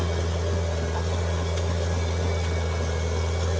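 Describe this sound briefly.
John Deere 750J-II crawler dozer's diesel engine running with a strong, steady low drone while it works the cleared ground.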